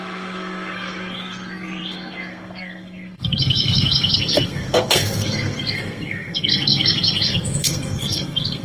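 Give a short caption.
Birds chirping and singing short repeated phrases over the low, steady drone of a distant engine that fades out later on, with a few sharp knocks.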